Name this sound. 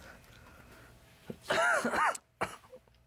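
cat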